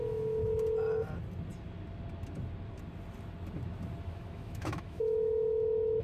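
Telephone ringback tone of an outgoing call, heard over the phone's speaker: a steady two-second ring that stops about half a second in, and the next ring starting about four and a half seconds in, the on-off rhythm of a North American ringback. Under it runs the low hum of a car cabin, with a single click just before the second ring.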